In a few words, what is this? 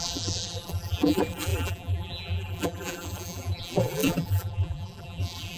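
cutlery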